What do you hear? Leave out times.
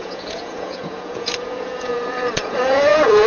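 Light clicks and taps of hand soldering work on transistor legs.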